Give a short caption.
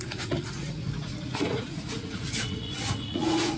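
Irregular clicks and short scrapes from an opened Redmi 7 smartphone being handled, its glued-in battery pried at by hand along the frame edge.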